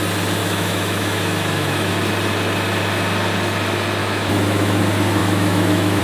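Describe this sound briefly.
Wood-Mizer Super 70 band sawmill running steadily, its engine humming under the hiss of the band blade cutting through a log.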